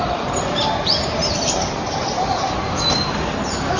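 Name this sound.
birds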